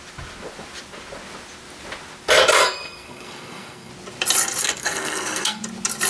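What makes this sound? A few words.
rotary phone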